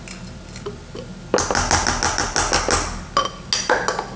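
A quick run of sharp glassy clinks, about six a second, with a few more clicks after a short pause. This is the frother bottle being tapped over the mason jar of iced cold brew to knock the last cold foam out.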